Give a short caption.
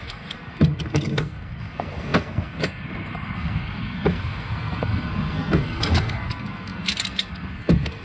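Pipe wrenches working the threaded steel fittings of a gas meter riser: scattered sharp metal clicks and scrapes over a low rumble.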